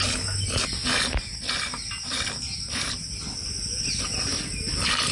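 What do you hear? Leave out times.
A cow being hand-milked into an aluminium milk can.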